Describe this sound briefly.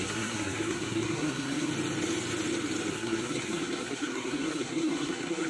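Samosas deep-frying in a kadai of hot oil over a burner: a steady roar with the sizzle of the oil.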